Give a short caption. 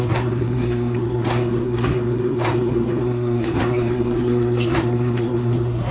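Steady low hum of laundry-room machines, with irregular sharp clicks and taps from things being handled.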